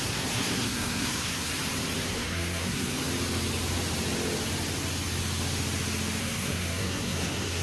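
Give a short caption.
High-pressure water jets of a PDQ LaserWash 4000 touchless car wash spraying over a car: a steady hiss of spray on the bodywork over a steady low hum.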